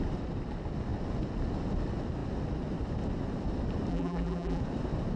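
Wind buffeting the microphone of a camera on a mountain bike speeding down a gravel forest track, mixed with the rumble of the tyres on the gravel. It cuts in suddenly just after the start and holds steady and loud.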